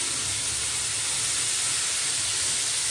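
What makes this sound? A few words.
hiss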